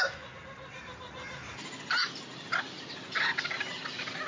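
Rooster crowing, the crow cutting off abruptly just after the start. A few short, much quieter calls follow.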